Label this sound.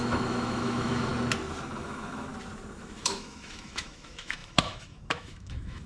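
drill press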